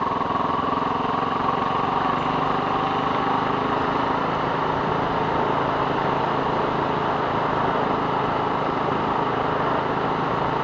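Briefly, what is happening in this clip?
Engine of a vehicle running steadily as it drives along a gravel road, with road and tyre noise underneath.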